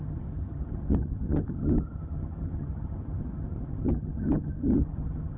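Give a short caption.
A car's engine and tyres rumble low and steady, heard from inside the cabin while it drives slowly.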